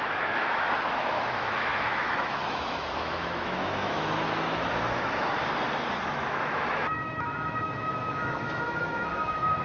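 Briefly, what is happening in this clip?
Road traffic noise.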